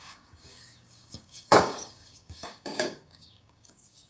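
Wooden rolling pin rolling out dough on a wooden board: a few short scraping strokes and knocks, the loudest about one and a half seconds in.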